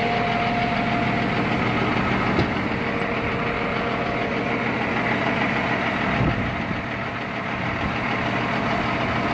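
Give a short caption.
Diesel engine of a 2010 Peterbilt 387 semi tractor idling steadily.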